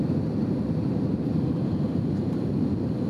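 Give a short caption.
Airbus A320 cabin noise on approach: the steady roar of the jet engines and rushing air heard from a window seat. A faint, thin high whine runs under it.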